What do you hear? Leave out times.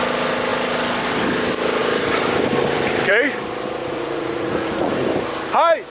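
A bushfire's broad rushing roar.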